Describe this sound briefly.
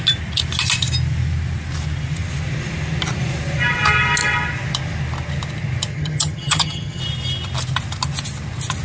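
Small metallic clicks and ticks of a screwdriver and screws as the ignition coil's two mounting screws are driven back into a chainsaw's crankcase, over a steady low hum.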